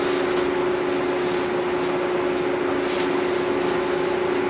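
Walk-in cooler's refrigeration unit running: a steady, even machine hum over fan noise.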